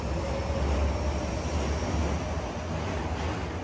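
Osaka Metro Midosuji Line subway train pulling out of an underground station: a heavy rumble with a faint motor whine that rises a little in pitch, growing quieter toward the end as the train leaves.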